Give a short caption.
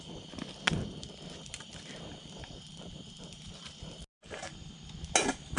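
Steady high-pitched insect trill, with scattered sharp clicks and pops from a small wood campfire crackling.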